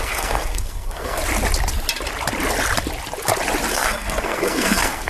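Shallow floodwater sloshing and splashing as a person wades through it, with many small splashes and drips.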